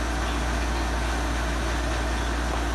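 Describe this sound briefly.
Steady low hum with a faint even hiss: room tone.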